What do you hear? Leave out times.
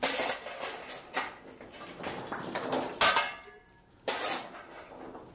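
Hand-stoking a coal-fired steam boiler.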